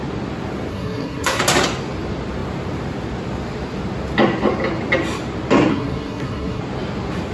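Metal beater drive shaft of a Taylor C712 soft-serve machine clicking and knocking against the freezing cylinder as it is fitted into the rear of the cylinder and turned to lock. The knocks come in short clusters about one, four and five seconds in, the last one the loudest, over a steady low hum.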